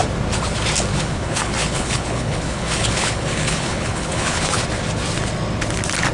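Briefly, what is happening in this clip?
Disposable diapers and the fabric of a diaper bag rustling and crinkling as the diapers are pushed into the bag's pockets.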